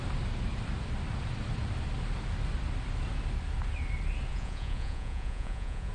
stereofeldaufnahmen im september 07 mittags
project: klang raum garten/ sound in public spaces - in & outdoor nearfield recordings
stadtgarten park, hinterer kiesweg